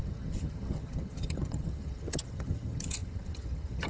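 Dry sticks snapping and cracking as they are handled and laid onto a small newly lit campfire: about half a dozen separate sharp snaps, the loudest in the middle.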